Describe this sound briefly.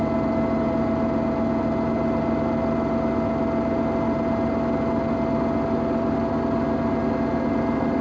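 Samsung Eco Bubble front-loading washing machine running a colour wash cycle: a steady motor hum and whine over the turning drum, its pitch creeping slightly upward.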